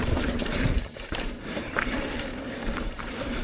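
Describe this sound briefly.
Electric mountain bike riding fast down a dirt trail: wind rumbling on the microphone, tyres rolling, and the bike rattling and knocking over bumps, over a steady hum from the Trek Rail's drive motor.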